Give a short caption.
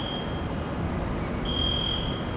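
Building fire alarm sounding a high-pitched beep in the temporal-three pattern.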